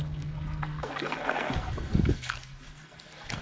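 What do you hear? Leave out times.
Canoe paddling: paddle strokes and water against an aluminum canoe.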